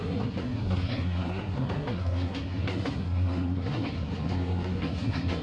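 Passenger train running along the track, heard from on board: a steady low rumble from the running gear with irregular clicks and clatter of the wheels over the rails.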